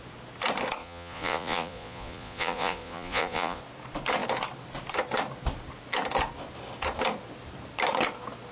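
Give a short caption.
IBM 14P CRT monitor's power button being pressed in and released over and over.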